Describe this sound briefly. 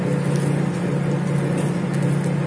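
Spatula folding milk into wet cake batter in a bowl, with soft squishing, over the steady hum of a convection oven preheating.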